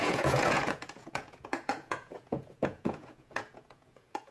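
Clear plastic blister tray crinkling and clicking as it is slid out of a cardboard window box: a dense crackle in the first second, then scattered clicks that die away.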